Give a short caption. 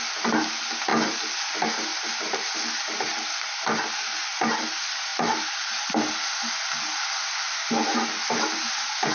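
Sliced onion and capsicum sizzling in oil in a non-stick kadhai while a wooden spatula stir-fries them.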